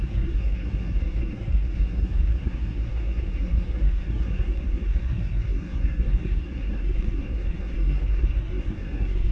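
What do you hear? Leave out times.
Steady cockpit noise of an Airbus A319 airliner on approach: a constant low rumble and rush of air, with a faint steady high tone above it.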